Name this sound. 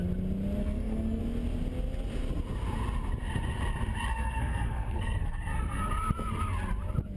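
car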